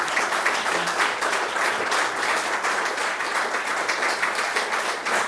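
Audience applauding: many hands clapping in a steady, dense patter.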